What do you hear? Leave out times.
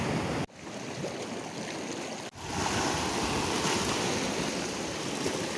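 Sea surf washing and breaking on a rocky shore, a steady rushing wash with a low rumble of wind on the microphone.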